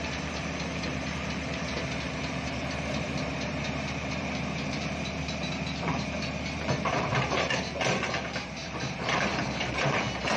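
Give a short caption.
Heavy diesel engine of a Kobelco SK200 excavator running steadily at work.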